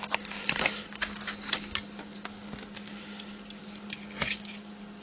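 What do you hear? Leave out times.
Scattered light clicks and taps from handling a perfboard.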